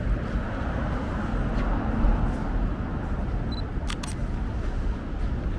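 Night-time city street ambience: a steady low hum of distant traffic, with a short high beep about three and a half seconds in and a couple of sharp clicks just after it.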